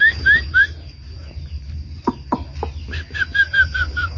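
A bird calling in runs of short clear notes: a quick burst of about five at the start, then after a pause a longer run that steps down slightly in pitch. A few sharp clicks fall between the runs, and a faint steady high tone runs underneath.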